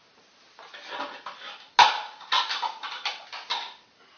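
Slow-juicer parts (plastic augers) knocking and clattering as they are handled: a sharp knock about two seconds in, then a run of lighter clicks and taps.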